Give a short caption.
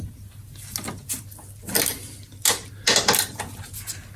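Hand ratchet with a 13 mm socket clicking in short, irregular runs as it is worked back and forth, breaking loose the strut top-mount nuts.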